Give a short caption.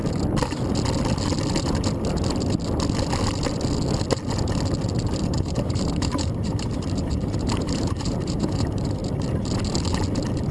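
Hardtail mountain bike rolling fast down a dirt trail, heard through a handlebar-mounted camera: a continuous rumble of tyres on dirt with frequent knocks and rattles from the bike over bumps.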